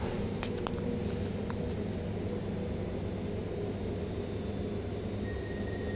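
Steady low rumble inside a metro train carriage, with a couple of sharp clicks about half a second in.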